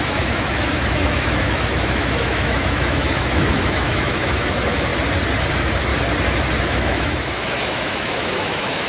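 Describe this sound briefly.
Steady rushing of water falling down a tall indoor waterfall wall into a pool.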